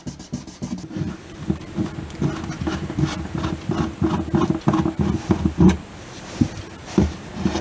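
Small irregular scrapes, clicks and taps as a screwdriver turns out the screws holding an acoustic guitar's bridge and the bridge is handled, with one louder knock about five and a half seconds in.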